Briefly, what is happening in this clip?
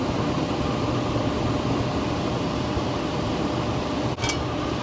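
Blower motor and fan of an old Trane air handler running steadily, an even rush of air with a faint steady hum. One short click comes late on.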